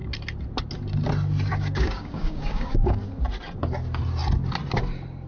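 Cardboard shipping box being opened by hand: the flaps are pulled back, with cardboard scraping and rustling and several sharp knocks and taps as the box is handled.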